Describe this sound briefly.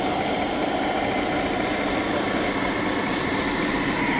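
Radio-controlled model Mercedes-Benz Actros dump truck driving over dirt, its drive giving a steady mechanical drone.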